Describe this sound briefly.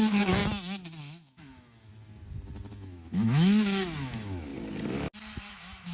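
Suzuki RM85 85cc two-stroke dirt bike engine run hard, its pitch climbing and dropping again and again as it accelerates. It swells loud as the bike comes close several times.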